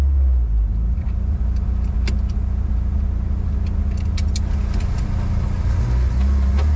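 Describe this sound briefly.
Turbocharged 22R-E four-cylinder engine of a 1993 Toyota Pickup running steadily, heard from inside the cab.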